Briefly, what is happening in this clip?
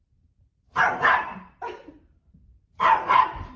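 Dogs barking in runs of short, sharp barks, in several bouts with brief silent pauses between them.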